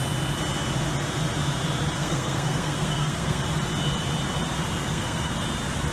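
Avanti West Coast passenger train rolling slowly along the platform: a steady low hum with a faint high whine over it.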